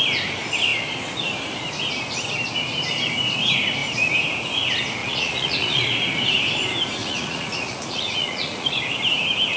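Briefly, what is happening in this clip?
Small birds twittering continuously: many short, high chirps overlapping with no break, over a faint low rumble.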